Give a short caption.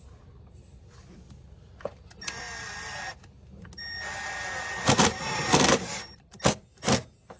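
Cordless drill driving a self-tapping screw through a plastic mud flap into a sheet-metal tab.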